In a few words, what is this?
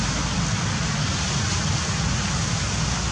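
ambience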